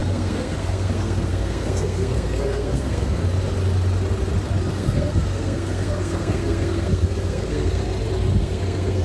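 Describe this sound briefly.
Busy outdoor street-market ambience: indistinct chatter of passing people over a steady low rumble.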